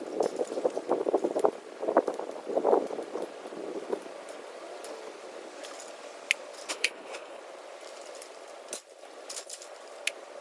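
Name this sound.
fence work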